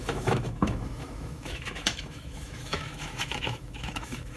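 Cardboard and a paper tag being handled: quiet rustling with scattered light clicks and taps.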